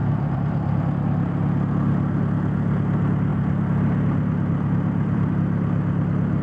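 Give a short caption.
Ford 800 tractor's four-cylinder engine idling steadily.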